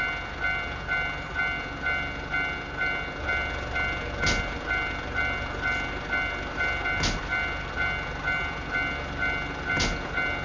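Level crossing warning bell clanging about twice a second over the low rumble of a passing freight train. Three sharp knocks cut through, about four, seven and ten seconds in.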